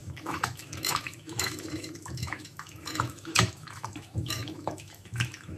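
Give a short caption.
Hands squishing and kneading chicken pieces in a thick yogurt and spice marinade: faint, irregular wet squelches.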